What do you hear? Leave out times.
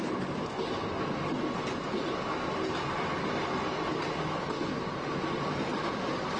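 Shin-Keisei 8000 series electric train running on jointed track, heard from the cab: steady running noise with irregular clicks of the wheels over rail joints and a steady high whine.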